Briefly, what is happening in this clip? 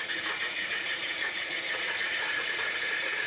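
Metal lathe running with a twist drill in the tailstock chuck cutting through a cast iron workpiece to open up a blind hole.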